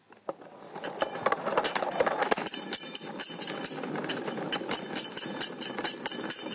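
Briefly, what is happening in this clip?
A metal sink strainer used as an improvised bell, struck rapidly by beads on cable ties turning with a toy car's front axle: a fast, continuous metallic clattering and ringing.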